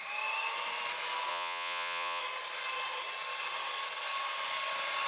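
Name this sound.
hand mixer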